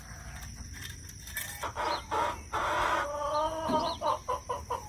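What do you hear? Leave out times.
Chickens clucking.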